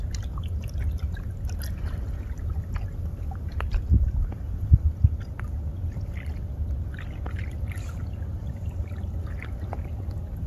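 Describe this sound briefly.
Small waves lapping and trickling at a lake shore in many little splashes and clicks.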